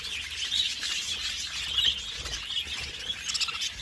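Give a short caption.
A flock of budgerigars chattering and chirping continuously, many warbling calls overlapping, with a few short low thumps now and then.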